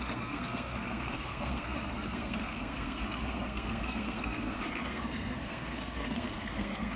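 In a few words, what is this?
fountain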